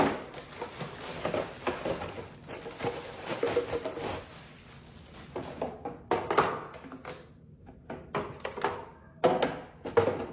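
Clear plastic storage bins and their lids and slotted liners being handled and set down on a stone countertop: a run of plastic clatters, taps and knocks.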